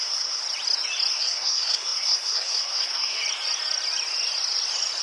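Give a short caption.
Insects chirring in the grass: one high, steady, rapidly pulsing trill with no pauses.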